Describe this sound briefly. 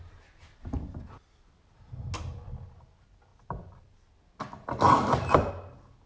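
Parallel-jaw bar clamps being handled and set on a glued-up walnut board: a series of separate clunks and knocks.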